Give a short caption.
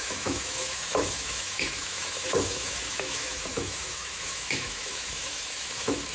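Vegetables and salt fish sizzling steadily in oil in a pot, stirred with a wooden spoon that knocks and scrapes against the pan at irregular intervals.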